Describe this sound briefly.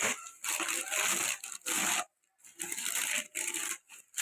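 Plastic packing bags crinkling and rustling in repeated bursts as they are pulled off a new clutch plate.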